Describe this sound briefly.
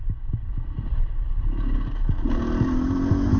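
Beta 300 RR two-stroke enduro bike riding rough trail: a low engine rumble broken by frequent knocks and rattles.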